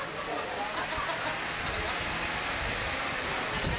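A group of people's voices and laughter, not clearly worded, over a steady hiss.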